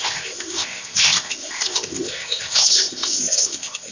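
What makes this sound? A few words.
running water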